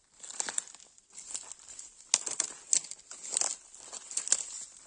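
Irregular rustling and crackling of dry leaves and twigs on the forest floor being disturbed, with a few sharp snaps in the middle.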